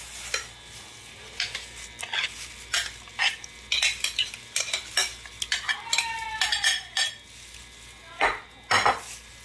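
Metal spoon scraping and knocking against a glass baking dish while spreading thick yogurt sauce over soaked bread: a string of irregular clicks and short scrapes.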